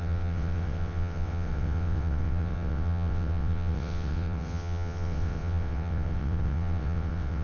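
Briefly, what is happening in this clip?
Steady low engine and road rumble heard inside a moving car's cabin.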